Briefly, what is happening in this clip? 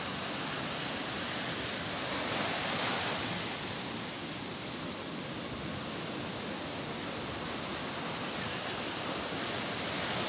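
Surf breaking and washing up a sandy beach.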